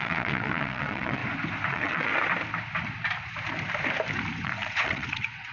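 Loose rock and gravel crunching and clattering under a JCB 3DX backhoe's bucket as it works against the stuck, stone-laden truck, over a steady diesel engine running. The crunching eases off near the end.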